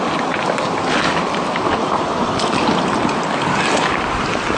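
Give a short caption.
Shallow stream running over a pebble bed: a steady rush of flowing water.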